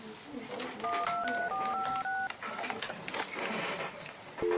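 Telephone keypad dialling: six short touch-tone beeps in quick succession, each a pair of pitches, stepping upward in two runs of three. About a second before the end a steady two-note line tone sounds for about a second and then cuts off.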